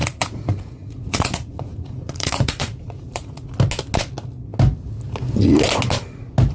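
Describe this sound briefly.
Glued-in laptop keyboard being peeled up from its metal tray by hand. The adhesive tears with many sharp, irregular cracks and pops.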